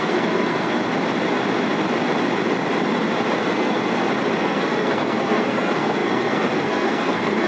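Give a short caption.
Steady cabin noise inside a Boeing 737-800 airliner in its descent: the even hum of its CFM56 turbofan engines mixed with the rush of air over the fuselage, with a faint steady whine above it.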